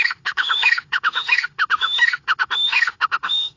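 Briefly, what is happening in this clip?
Grey francolin calling.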